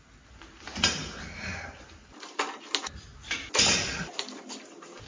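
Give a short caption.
Irregular clatter of light knocks, clicks and short scrapes.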